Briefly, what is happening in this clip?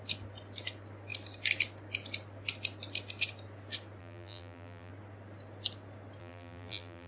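Plastic and metal parts of Beyblade spinning tops clicking and ticking as they are handled and turned in the fingers.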